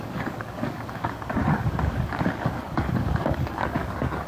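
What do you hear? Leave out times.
Horse's hooves thudding and scuffing in deep loose sand as it side-passes under a rider: many irregular steps in quick succession.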